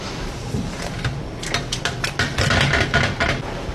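Hard shell of a slipper lobster handled in gloved hands, giving a quick run of irregular dry clicks over a couple of seconds, thickest about two to three and a half seconds in.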